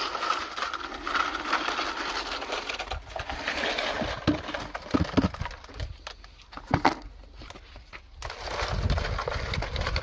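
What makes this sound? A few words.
concrete pouring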